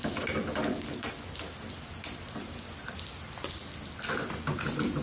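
Irregular light clicking and rustling of hands working bolts, washers and rubber mount biscuits into the aircraft engine mount, with a thicker run of clicks about four seconds in.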